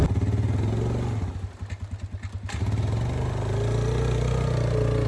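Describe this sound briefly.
Suzuki ATV engine running as it is unloaded from a pickup bed and ridden off.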